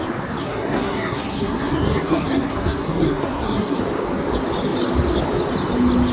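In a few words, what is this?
birds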